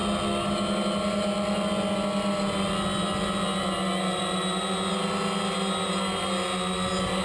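DJI Phantom quadcopter's electric motors and propellers whining steadily, recorded up close by the GoPro mounted on the drone, with slight wavers in pitch.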